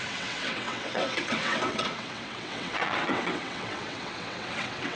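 Chicken and potato pieces sizzling in oil in a metal pot, with a metal spoon scraping and clinking against the pot as the mixture is stirred, mostly in the first half.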